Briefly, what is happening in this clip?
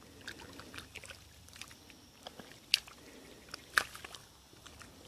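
Hands and feet squelching and sloshing in shallow mud and water.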